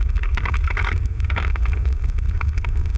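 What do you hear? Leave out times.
Steady low rumble of a car's engine and tyres heard from inside the cabin while driving at a constant pace.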